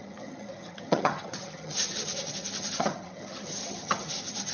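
Seasoning shakers shaken over raw chicken breast: a fast run of dry, rattling shakes starting about two seconds in, after a few light knocks. A steady low hum sits underneath.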